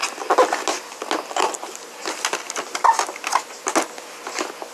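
Fingers tapping, scraping and picking at a small cardboard box while trying to open its lid with one hand: faint, irregular clicks and rustles, a little louder about three seconds in.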